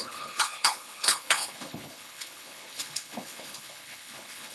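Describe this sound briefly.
Metal spoon clinking and scraping against a metal plate of fried rice while eating, in scattered sharp clicks.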